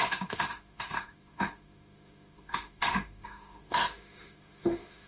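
Scattered light clicks and metallic knocks from a Sauer 303 rifle being handled while its forend is unscrewed and worked loose, with a quick cluster at first and a single sharp knock about four seconds in.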